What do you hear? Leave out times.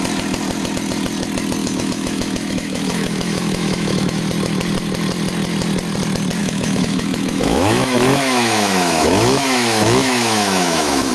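Jonsereds 80 two-stroke chainsaw running on a fast, steady idle with the throttle lock set.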